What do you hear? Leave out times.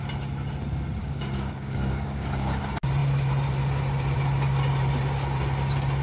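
Diesel engines of heavy earthmoving machinery running steadily under work, with scattered metallic clicks and squeaks.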